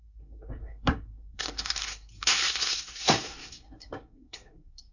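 Plastic trading-card pack wrappers crinkling and tearing open in a series of rough bursts, loudest about two and a half to three seconds in.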